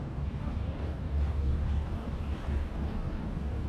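Wind buffeting the microphone aboard a center-console boat on open water, a steady low rumble mixed with water noise.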